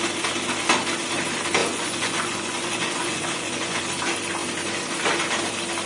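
Water boiling in a steel steamer pot, a steady bubbling hiss, with a few faint knocks as dough rolls are set down on the perforated steamer plate.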